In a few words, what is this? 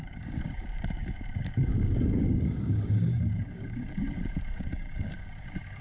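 diver bubbles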